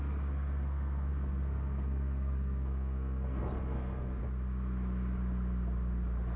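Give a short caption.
Subaru WRX's turbocharged flat-four running through an ETS cat-back exhaust, heard close up at the rear bumper while driving: a steady low drone whose pitch rises and falls gently with engine speed.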